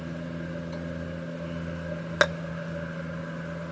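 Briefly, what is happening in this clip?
An iron's clubface strikes a golf ball on a short chip shot.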